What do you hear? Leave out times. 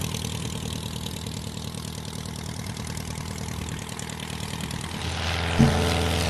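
1946 Cessna 140's propeller and four-cylinder engine running steadily at low power.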